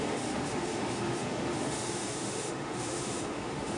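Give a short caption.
Airbrush spraying water-thinned acrylic hobby paint, its air hiss starting and stopping several times as the trigger is worked, over a steady machine drone from the air supply.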